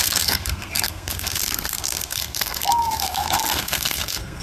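Thin plastic packet of a new oil seal crinkling and being torn open by hand, a run of irregular crackles that is densest about half a second in. A bird coos once a little past the middle.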